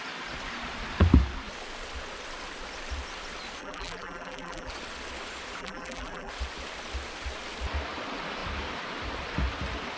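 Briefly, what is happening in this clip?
Small rocky hill stream rushing steadily as it tumbles over stones in a little waterfall.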